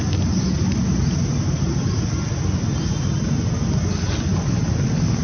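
Steady outdoor background noise: a low wind rumble on the microphone under a constant high hiss, with a few faint clicks.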